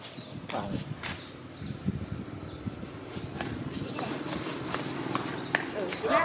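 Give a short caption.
Dog sucking milk from a baby bottle, with repeated wet smacking clicks, while short bird chirps sound in the background.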